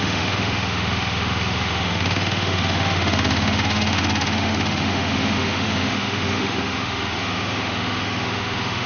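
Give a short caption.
The 13.5 hp Briggs & Stratton engine of a stand-up mini skid steer loader running steadily while the machine is driven and its bucket worked.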